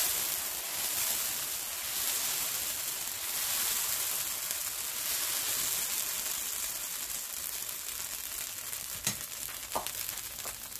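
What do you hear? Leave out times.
Thin dosa batter sizzling on a hot, oiled cast-iron skillet. The hiss starts suddenly as the batter hits the pan and slowly dies down as the dosa cooks.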